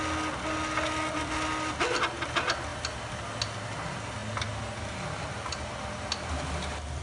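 UP3D desktop 3D printer printing: its stepper motors whine in short, even tones for the first two seconds, then the sound turns to scattered clicks and ticks as the print head keeps moving.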